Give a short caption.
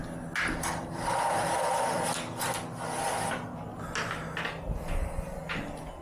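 A window shade being drawn.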